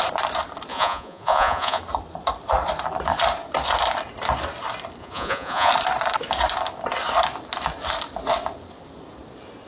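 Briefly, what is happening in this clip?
Slotted wooden spoon stirring sugar-crusted peanuts in an aluminium pot: a dense rattle and scrape of nuts against the metal.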